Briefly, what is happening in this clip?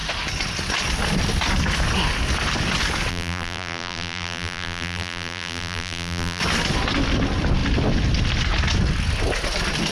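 Full-suspension mountain bike riding down a rocky dirt trail: a low wind rumble on the helmet-mounted microphone under the tyres rolling over dirt and rock.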